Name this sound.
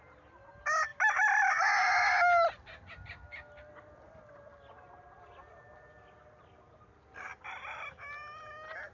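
rooster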